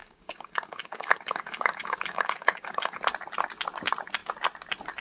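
A small audience clapping, many irregular claps that build up about half a second in and fade near the end.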